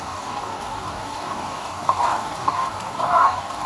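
Hash browns frying in a pan with a steady sizzle. In the second half a spatula scrapes and turns them four or five times in short strokes.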